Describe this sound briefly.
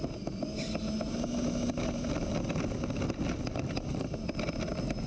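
Electric ducted fans of a 90mm Freewing A-10 model jet whining over rushing air, heard from an onboard camera, their pitch stepping up and down with throttle during a low approach.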